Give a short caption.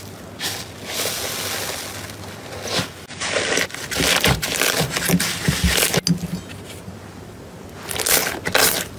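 Hands pressing, stretching and squeezing slime.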